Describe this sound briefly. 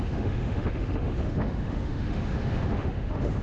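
Backhoe loader's diesel engine running under load while the arm digs.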